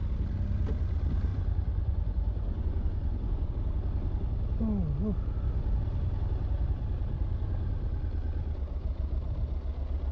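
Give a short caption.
Honda NC750X motorcycle's parallel-twin engine running at a steady pace on a dirt road, with tyre and wind noise.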